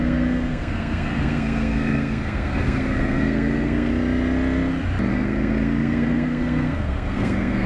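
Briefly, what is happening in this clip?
Triumph Tiger 900's three-cylinder engine through a Scorpion aftermarket exhaust while riding: the engine note rises under throttle.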